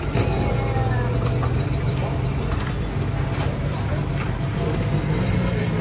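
A steady low drone underneath. Near the end, coins drop into the coin slot of a retro ramen vending machine with a sharp metallic clink that keeps ringing.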